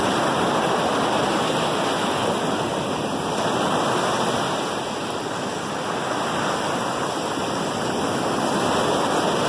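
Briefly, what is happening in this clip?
Ocean surf on a sandy beach: small waves breaking and their foam washing up the sand.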